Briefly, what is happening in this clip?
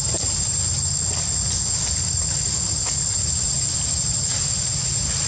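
Steady high-pitched drone of a forest insect chorus, with a low rumble beneath and a few faint clicks.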